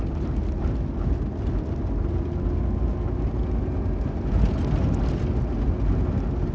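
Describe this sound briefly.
Cabin sound of a 4x4 driving on a gravel dirt road: a steady engine hum and tyre rumble, with bursts of clatter from bumps and loose stones.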